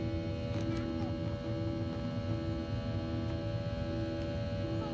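Boeing 737-800 engine noise heard inside the cabin from a rear seat during the climb after takeoff: a loud, steady drone and rumble with several steady hum tones, one of which pulses on and off roughly once a second.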